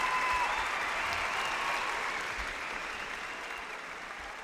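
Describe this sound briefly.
Large hall audience applauding, the clapping gradually dying away.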